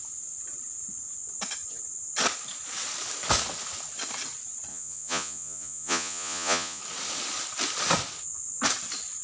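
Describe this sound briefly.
Insects drone steadily at one high pitch, while a long-pole sickle (egrek) knocks and scrapes at an oil palm's crown in many short, sharp strikes, with a few longer bursts of rustling as it cuts at the fronds.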